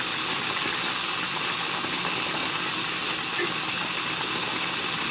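Pot of water at a steady rolling boil with eggplant slices in it, a low, even bubbling hiss. A faint tap sounds about three and a half seconds in.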